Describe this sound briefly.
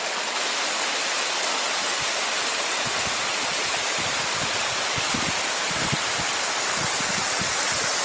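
Shallow rocky stream flowing over stones and small riffles: a steady sound of running, splashing water.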